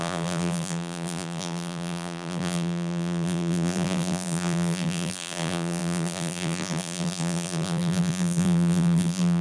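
Handling noise from a fabric frame bag being fitted and strapped to a bicycle's top tube: scattered small clicks and rustles, with one short rasp about five seconds in. A steady low hum runs underneath.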